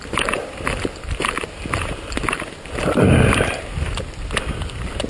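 Footsteps on a dirt and gravel road at a steady walking pace, with a brief rustling whoosh about three seconds in.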